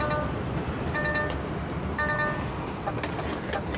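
A warning tone in a DAF XF truck cab beeps three times, about a second apart, over the low, steady run of the diesel engine. A few faint clicks follow.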